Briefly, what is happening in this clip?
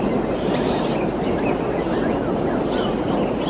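Rainforest ambience.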